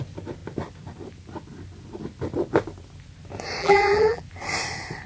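Light, scattered taps and small scrapes of plastic toy figures being handled and set down on a tabletop, followed about four seconds in by a short hum in a child's voice and a breathy sound.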